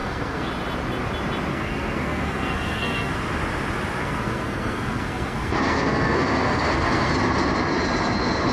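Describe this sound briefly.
Jet airliner engine noise, a steady rushing sound.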